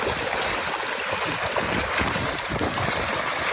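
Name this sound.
fish splashing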